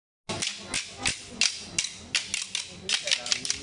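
Wooden sticks struck together by several dancers, a series of sharp clacks a few times a second, not quite in unison.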